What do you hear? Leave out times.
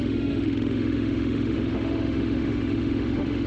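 Triumph Scrambler 900's parallel-twin engine running steadily at cruising speed while riding.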